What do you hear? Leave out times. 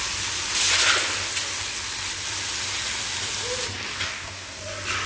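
Grated carrots for gajar ka halwa sizzling in a non-stick frying pan while being stirred with a plastic spatula.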